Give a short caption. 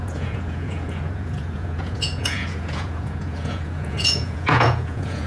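Scattered light clicks, taps and rubbing sounds of dishes and utensils being handled.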